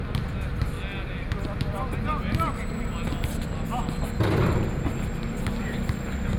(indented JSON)
{
  "title": "Xihu Sports Park, Xihu Township - Night basketball court",
  "date": "2014-01-05 19:35:00",
  "description": "Night basketball court, Play basketball, Traffic Sound, Zoom H4n+ Soundman OKM II",
  "latitude": "23.96",
  "longitude": "120.48",
  "altitude": "19",
  "timezone": "Asia/Taipei"
}